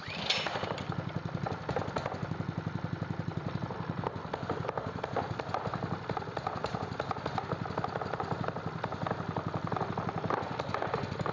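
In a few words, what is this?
small engine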